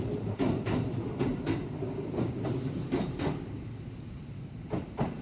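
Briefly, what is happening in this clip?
Kintetsu electric train running close past the platform.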